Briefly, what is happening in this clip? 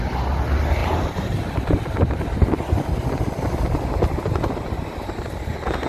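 A car driving at highway speed: steady low rumble of road and wind noise, with uneven buffeting.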